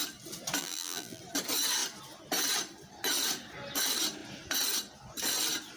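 Short hand broom sweeping dust and soil off a brick-paved floor in quick, even strokes, about one and a half swishes a second.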